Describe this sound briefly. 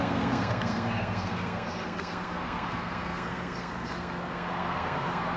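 Steady low rumble and hum of a car cabin, with French bulldog puppies shuffling in a plastic tub and giving faint, short, high squeaks now and then.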